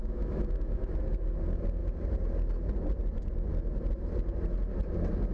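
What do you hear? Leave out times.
Off-road 4x4's engine running at low revs while the vehicle crawls over a rough dirt track, its pitch rising and falling with the throttle over a heavy low rumble. A few sharp knocks from the vehicle going over the bumps.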